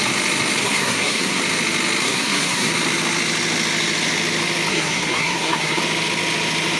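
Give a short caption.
Diesel engine of a Mahindra EarthMaster SX90 backhoe loader running steadily at close range while its backhoe arm works, with a steady higher whine over the engine note.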